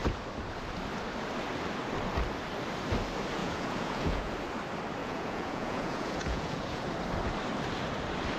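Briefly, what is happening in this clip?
Rushing whitewater of a swollen creek rapid: a loud, steady hiss and churn of water around the kayak, with occasional low thumps.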